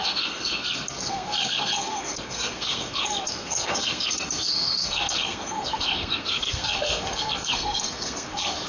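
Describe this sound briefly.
Saffron finches chirping, many short high chirps one after another.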